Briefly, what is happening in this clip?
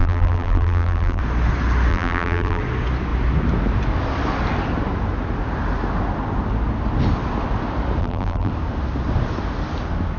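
Urban street traffic noise.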